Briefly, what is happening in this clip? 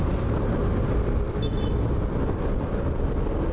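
Honda ADV 160 scooter being ridden on the road: its single-cylinder engine running under a steady, heavy rumble at the microphone.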